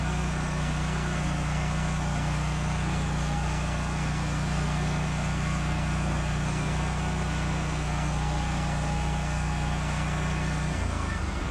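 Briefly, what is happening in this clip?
John Deere 648R zero-turn mower's engine running at a steady speed.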